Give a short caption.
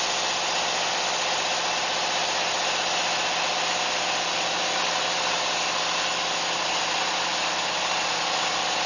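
Diesel engine of an MJ700D portable horizontal band sawmill running steadily and driving the band saw blade, with a steady high hiss over the engine note.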